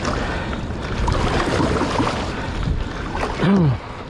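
Canoe paddle strokes dipping and splashing in choppy sea water, under a steady low rumble of wind and water. Near the end a man's voice gives one short sound falling in pitch, the loudest moment.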